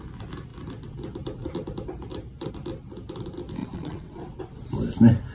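A calligrapher's seal being inked in red seal paste and pressed onto a shikishi board: a run of faint small taps and scratches.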